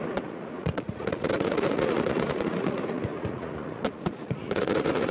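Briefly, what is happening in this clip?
Pirotecnia Caballer FX castillo fireworks display.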